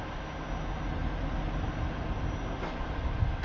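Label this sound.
car hauler hydraulics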